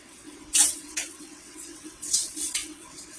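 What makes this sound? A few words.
bottle cap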